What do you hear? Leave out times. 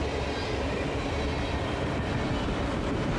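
Freight train of tank cars rolling past: the steady rumble and rattle of steel wheels on the rails, with a thin steady squeal from the wheels over it.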